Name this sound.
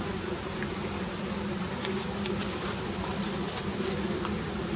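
honey bees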